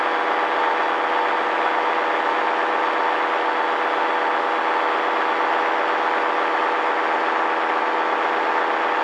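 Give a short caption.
Paramotor engine and propeller running steadily at constant throttle in cruising flight, an even drone made of several steady tones.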